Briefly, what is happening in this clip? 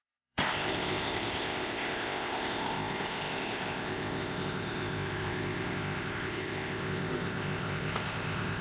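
Small walk-behind rotary tiller's engine running as it churns loose soil.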